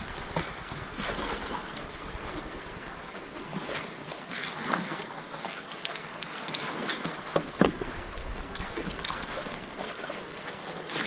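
Sea water splashing and lapping around a kayak as paddles dip, with wind on the microphone. There is one sharper hit about seven and a half seconds in.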